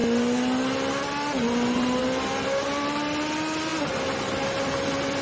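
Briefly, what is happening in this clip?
BMW S1000RR superbike's inline-four engine, heard from a camera on the bike, pulling away with a rising rev.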